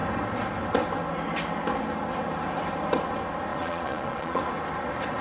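Tennis ball struck by rackets and bouncing on a hard court: five sharp pops about a second apart, the loudest about half a second in, over a steady background rumble.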